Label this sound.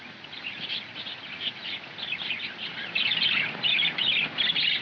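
bird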